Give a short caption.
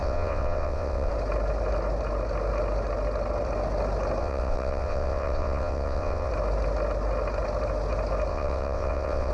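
The VL Viima II biplane's Siemens-Halske Sh 14A seven-cylinder radial engine running steadily at low power as the biplane taxis.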